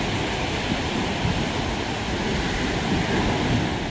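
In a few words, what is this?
ocean waves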